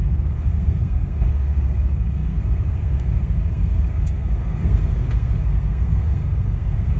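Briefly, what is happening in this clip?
Steady low rumble in the cabin of a Boeing 747-400 rolling down the runway after touchdown, its ground spoilers raised.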